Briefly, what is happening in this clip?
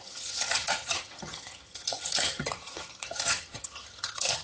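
Hands rustling pepper leaves in a stainless mesh colander, with light scattered clicks.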